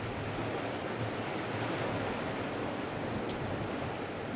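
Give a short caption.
Ocean surf washing against a rock wall in surging waves.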